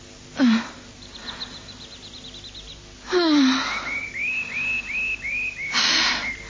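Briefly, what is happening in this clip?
Birds chirping in quick repeated runs of high calls.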